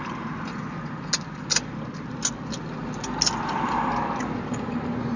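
Close-up chewing of a crispy fried chicken sandwich: a handful of sharp crunching clicks from the mouth over a steady low hum.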